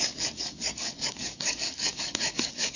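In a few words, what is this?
hand saw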